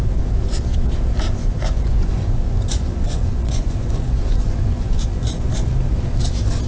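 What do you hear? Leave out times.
Marker pen drawing short dashes on paper.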